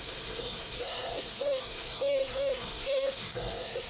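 Wood pigeon cooing: a run of low, soft coos in repeating phrases, each with a longer stressed note, about a second in and again about three and a half seconds in.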